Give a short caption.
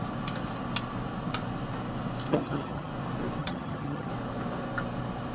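Microwave oven running with a steady hum while the electron gun from a CRT arcs inside it: sharp snapping clicks scattered throughout.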